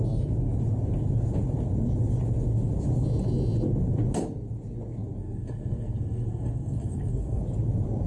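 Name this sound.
room noise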